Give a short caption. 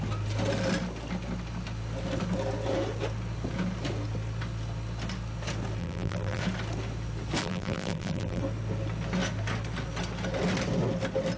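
JCB 3DX backhoe loader's diesel engine running steadily under load as its backhoe bucket digs through broken rock, with irregular knocks and clatter of stone against the steel bucket.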